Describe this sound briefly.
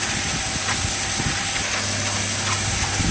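Pressure washer running, its water jet hissing steadily against wet stone patio slabs, with a steady motor hum underneath.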